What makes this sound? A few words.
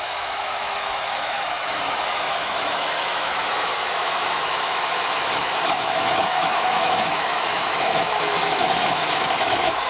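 power tool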